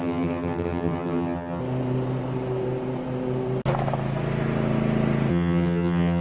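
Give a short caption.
Cub Cadet Ultima zero-turn riding mower's engine running steadily while it mows through dry leaves and throws them out.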